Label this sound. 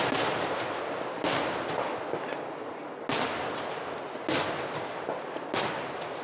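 fireworks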